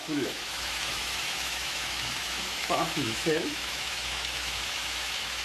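Raw shrimp frying in hot oil with crushed garlic and red pepper flakes in a skillet: a steady, loud sizzle that eases off near the end.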